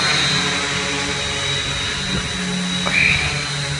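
Hobby King Alien 560 quadcopter's electric motors and propellers humming steadily as it hovers in GPS hold, with a thin high whine above the hum.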